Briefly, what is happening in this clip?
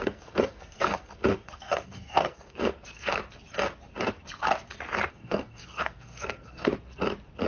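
Hard, clear ice cubes being bitten and chewed, close to the mouth: a rapid, irregular series of sharp crunches, with a few brief lulls between bites.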